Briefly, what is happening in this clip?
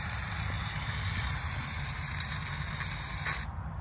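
Garden hose spray nozzle spraying water onto freshly dug ginger rhizomes, washing the soil off them. The spray hisses in two long spells.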